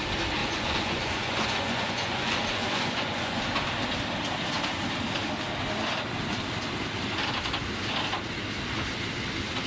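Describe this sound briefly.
A train of yellow track-maintenance hopper wagons rolling past at close range, making a steady noise of wheels on the rails.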